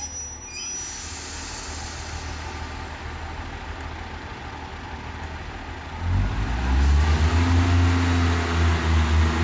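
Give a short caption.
Two-car diesel multiple unit running into the station with a steady rumble.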